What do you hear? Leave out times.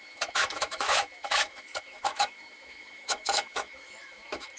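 Stick (arc) welding steel plate: the arc crackles and sizzles in irregular bursts, with short quieter gaps between runs.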